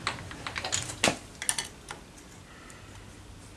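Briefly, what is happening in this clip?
Rapid light clicking and tapping of a caliper being handled and set against the freshly milled aluminum block, with loose aluminum chips rattling.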